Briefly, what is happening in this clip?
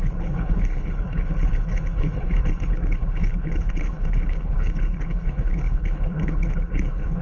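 Steady wind buffeting on the microphone and tyre rumble from a road bike rolling at speed on asphalt, heavy at the low end.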